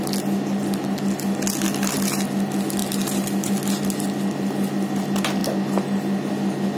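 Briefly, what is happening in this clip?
Unboxing handling noise: a cardboard box and its packaging rustling, and small plastic and metal items clicking as they are picked up and set down on a hard tabletop, over a steady low hum.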